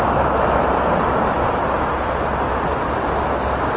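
Steady rushing noise of sea surf washing over rocks, with a low wind rumble on the microphone.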